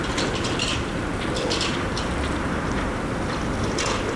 Berlin: Vermessungspunkt Friedelstraße / Maybachufer - Klangvermessung Kreuzkölln ::: 09.12.2012 ::: 05:35